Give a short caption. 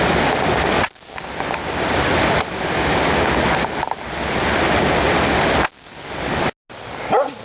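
A dog barking repeatedly in quick, sharp barks.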